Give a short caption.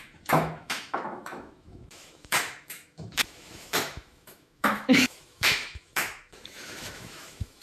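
A ping-pong ball being batted and bouncing across the floor as a cat dribbles it: an irregular run of light, sharp clicks, some coming in quick clusters.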